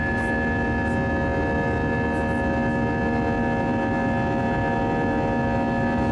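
Airbus A320 jet engines and airflow heard from inside the cabin during the climb: a steady rushing drone with several fixed whining tones over it.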